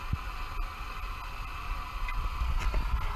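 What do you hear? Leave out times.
Small gas stove burner hissing steadily under a steel pot in a gimballed stove, with a few dull knocks as the pot lid and the swinging stove are handled.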